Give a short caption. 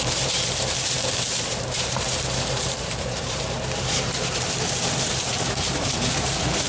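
Weimaraner puppies scampering and wrestling over dry leaves and wood mulch: a steady crackle and rustle of leaves under their paws.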